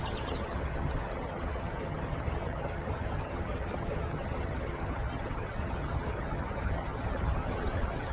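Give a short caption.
Crickets chirping in a rapid, even pulse over a steady high insect hiss, with a few short, dull low thumps now and then.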